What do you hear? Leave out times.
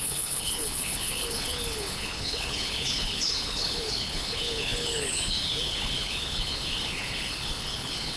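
Small woodland birds chirping and calling.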